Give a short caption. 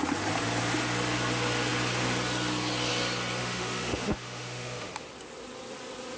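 Honeybees buzzing as they fly up out of a bucket of freshly shaken bees.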